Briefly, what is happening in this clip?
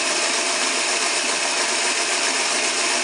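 Bench test rig running: a DC drive motor spinning a three-phase AC induction motor, wired as a generator, through a temporary roller chain. The noise is steady, while the drive motor's voltage is being turned up with the variac.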